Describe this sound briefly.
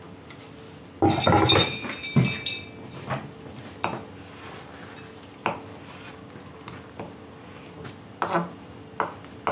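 Kitchen knife chopping boiled potato on a wooden cutting board.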